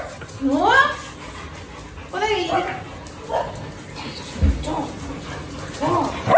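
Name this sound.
dog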